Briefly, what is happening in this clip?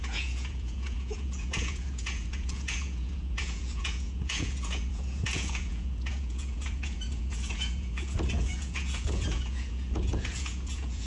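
Irregular thumps of a child bouncing, landing and rolling on a trampoline mat.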